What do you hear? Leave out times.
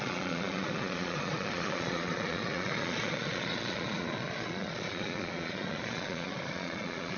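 Gas torch flame burning steadily with a continuous rushing hiss as it browns the top of a tray of firm tofu.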